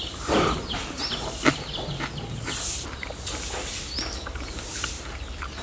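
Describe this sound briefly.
Birds chirping repeatedly, with scattered soft clicks and mouth noises from a person chewing raw grubs.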